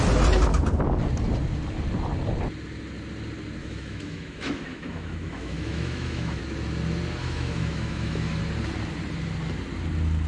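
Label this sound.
truck engine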